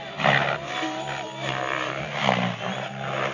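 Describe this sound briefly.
Radio-controlled model aircraft's motor droning, its pitch rising and falling as it flies about overhead, with several short rushing bursts of noise on the microphone.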